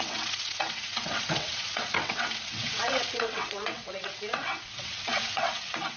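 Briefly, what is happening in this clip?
Chopped onion frying in hot oil in a non-stick pan.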